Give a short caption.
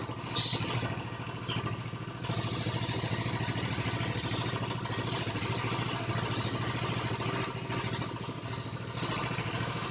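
A motor running steadily under a hiss that swells and fades.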